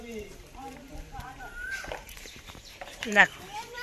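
Voices of people talking in the background, with a louder spoken "no" near the end and a single faint knock about halfway through.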